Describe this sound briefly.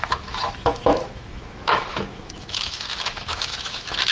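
Foil Mylar pouch and parchment paper crinkling as pieces of freeze-dried pulled pork are slid into the pouch by hand and the parchment liner is lifted off the tray.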